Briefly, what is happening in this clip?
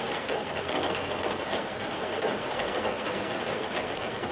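Steady rain falling on a car, heard from inside the cabin: a dense patter with scattered sharper taps of single drops on the roof and windshield.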